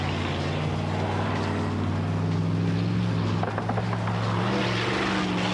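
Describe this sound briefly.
Engines of Chevrolet Camaros and a motorcycle running together in a steady drone as they drive in close formation.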